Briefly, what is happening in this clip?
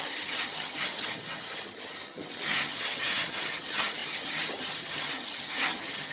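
Straightedge scraping over fresh cement render on a wall in rapid repeated strokes, screeding the mortar flat against the vertical guide.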